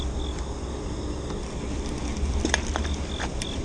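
Crickets chirping steadily at about three even chirps a second, over a low rumble. A few soft clicks come between about two and a half and three and a half seconds in, as a baitcasting reel is cranked against a hooked fish.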